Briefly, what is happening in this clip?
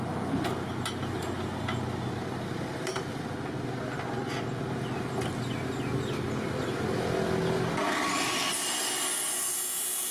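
Abrasive chop saw cutting through a steel tube.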